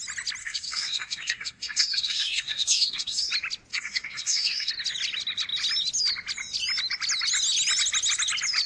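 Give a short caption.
Bird-lure recording of small songbirds calling, dense and unbroken: many quick downward-sliding chirps overlap with runs of rapid high trills.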